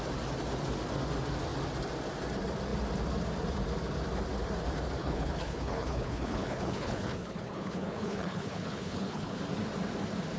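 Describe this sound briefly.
Automatic gantry car wash working over a kei van, heard from inside the cabin: a loud, steady rush of spraying water and scrubbing over the body, with the machine's motors humming underneath.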